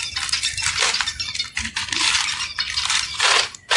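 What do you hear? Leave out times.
Packing material being pulled off by hand: irregular crinkling, crunching and tearing of the wrapping.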